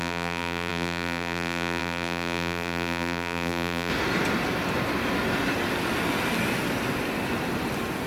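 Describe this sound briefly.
Freight train cars rolling away along the track, the rumble slowly fading as the train recedes.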